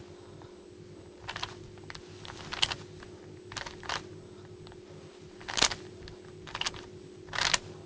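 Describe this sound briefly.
A 3x3 Rubik's Cube being turned by hand.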